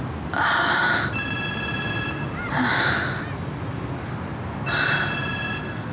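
A woman breathing heavily through her mouth, three loud breaths about two seconds apart, as if in pain.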